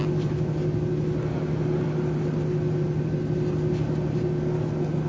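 Steady low electrical-sounding hum, with a few faint soft ticks of a metal crochet hook working yarn.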